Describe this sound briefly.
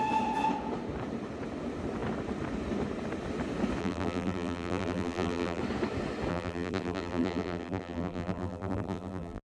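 Heritage steam train running through a tunnel, heard from inside a carriage at an open window: a loud, steady rumble of wheels on rails.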